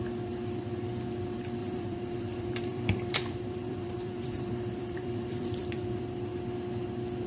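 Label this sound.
frying pan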